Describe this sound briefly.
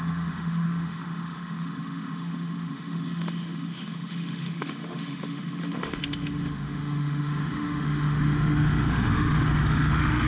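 Two road vehicles passing close by.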